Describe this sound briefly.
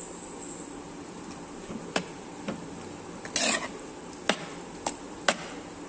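Steel spoon stirring cooked rice into a spinach and dal mixture in a pan, knocking sharply against the vessel now and then.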